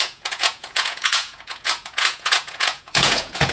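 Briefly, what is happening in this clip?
Rubik's cube being turned rapidly in one hand: fast, uneven clacking of the plastic layers, in runs with brief pauses.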